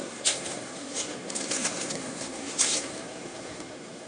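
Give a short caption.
Fresh basil leaves rustling and softly tapping as they are picked apart and laid on a wooden cutting board: faint, irregular little clicks and crinkles over a steady low room hum.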